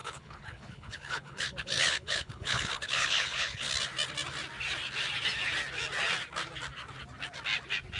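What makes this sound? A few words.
gull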